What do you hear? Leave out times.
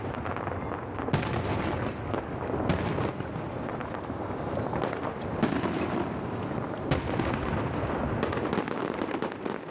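Aerial firework shells bursting in a steady barrage.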